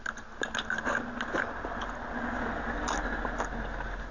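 A person eating rice from a bowl with chopsticks: quiet chewing with scattered light clicks.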